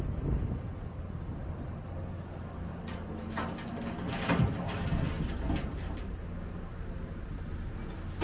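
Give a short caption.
Hyundai crawler excavator's diesel engine running steadily while it works.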